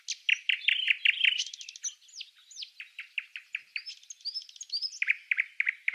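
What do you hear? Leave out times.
Songbirds singing: a steady stream of quick chirps, repeated notes and short trills, with several phrases overlapping.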